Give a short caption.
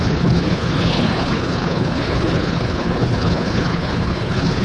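Steady hum and hiss of an indoor swimming-pool hall's background, with a low steady tone under it and no distinct events.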